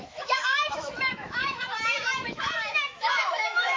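Several children's voices talking and calling out over one another, high-pitched and excited, with no clear words.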